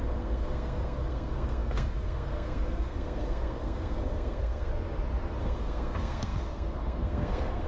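A fibreglass engine hatch cover in a lifeboat floor being opened and handled: a sharp knock about two seconds in, and a clatter of knocks near the end. Under it runs a steady low machinery hum.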